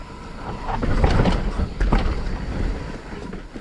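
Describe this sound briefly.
Mountain bike rolling down a rocky technical trail.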